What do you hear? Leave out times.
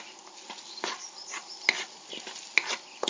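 Stir-frying in a wok: food sizzling while a wooden spatula scrapes and knocks against the pan.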